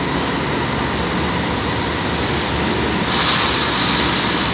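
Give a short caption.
São Paulo Metro train standing at the platform, its equipment humming steadily under a thin, steady high tone.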